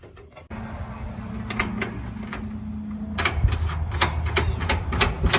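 Sharp metallic clicks and clinks, several a second, from bolting together the galvanized steel hopper panels of a grain bin. A steady low hum runs underneath.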